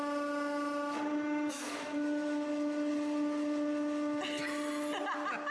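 Hydraulic press running with a steady hum. A short hiss about a second in as the ram reverses and lifts off the flattened steel alarm clock. Wavering, squeaky gliding sounds come over the hum for the last couple of seconds.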